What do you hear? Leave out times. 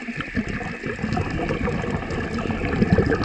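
Underwater water noise around the camera.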